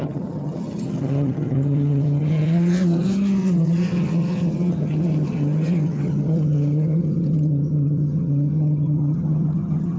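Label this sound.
rally car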